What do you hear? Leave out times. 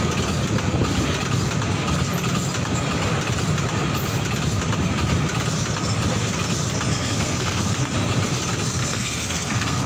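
Container freight train's flatcars rolling past close by: a loud, steady rumble of steel wheels on the rails with a clickety-clack over the rail joints, and a thin steady whine above it.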